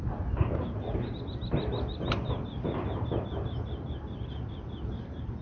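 A small bird calling in a fast, even series of short high chirps, about five a second, lasting several seconds, over low wind rumble on the microphone. A few soft knocks and one sharp click sound early on.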